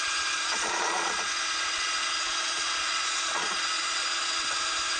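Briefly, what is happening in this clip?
Power drill running at a steady speed, boring a guide hole straight through plywood, with a constant high whine.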